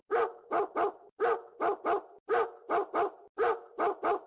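A dog barking in quick sets of three, one set about every second, repeating at even spacing.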